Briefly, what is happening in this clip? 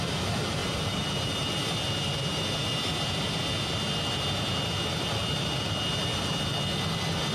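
Jet truck's jet engine running steadily at full power, a constant loud rush with a high whine, as its flame blast melts down a van.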